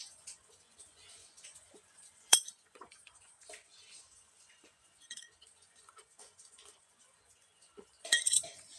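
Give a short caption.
Clear plastic bakery cake box clicking and crackling as pieces of apple cake are picked out of it by hand, with soft eating sounds in between.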